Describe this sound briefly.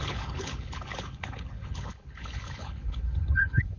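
A Boerboel splashing and sloshing through shallow puddle water in grass, its paws and muzzle in the water.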